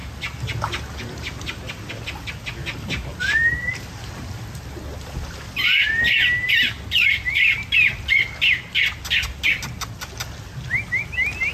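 High animal calls: a long run of quick chirps with a few short rising whistles, busiest and loudest from about halfway until shortly before the end.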